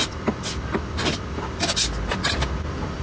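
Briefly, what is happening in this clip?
Metal spoon clinking against a metal bowl and the plastic blender cup as pumpkin cubes are scooped and dropped in.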